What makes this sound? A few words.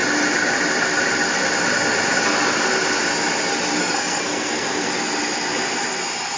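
metal lathe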